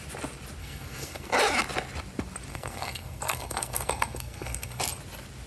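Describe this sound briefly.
Handling sounds from silicone pop-it toys and sequin confetti.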